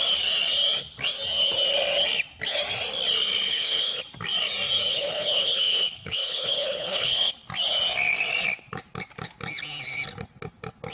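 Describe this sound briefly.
Jaguar and wild boar fighting.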